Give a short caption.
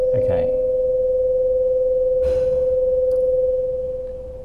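Acoustic feedback.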